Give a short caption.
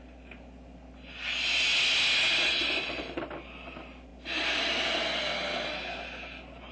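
Long rubber balloons being blown up by mouth: long, loud puffs of breath rushing into the balloon, separated by pauses, with a few sharp clicks and a steady low hum underneath.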